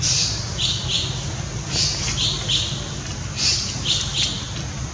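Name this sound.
bird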